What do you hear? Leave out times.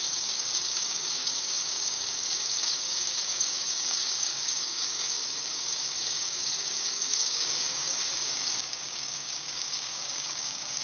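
Seasoned steak pieces sizzling in hot oil in a stainless steel frying pan.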